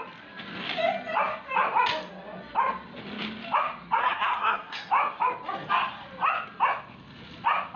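Several dogs barking and yipping in quick short calls, about two a second throughout, as they wait for bowls of kibble at feeding time.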